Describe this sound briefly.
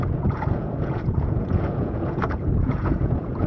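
Wind buffeting the microphone of an action camera on the foredeck of an RS Aero sailing dinghy, as the dinghy sails through choppy water. Waves slap against the hull in frequent sharp knocks.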